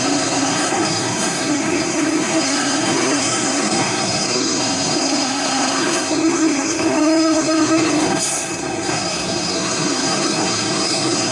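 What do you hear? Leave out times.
Hydraulic power unit of a press running.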